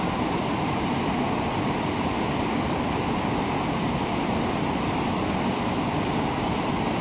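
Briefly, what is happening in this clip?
Steady rush of a whitewater river running over rapids.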